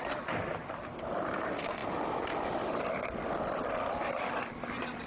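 Skateboard wheels rolling along, a steady grinding rumble with a few sharp clacks of the board.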